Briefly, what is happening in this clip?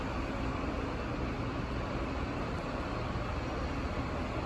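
Steady low rumble of a covered bus terminal.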